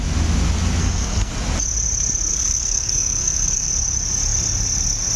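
Street traffic with a vehicle rumbling past, fading about one and a half seconds in; from then a steady high-pitched whine holds.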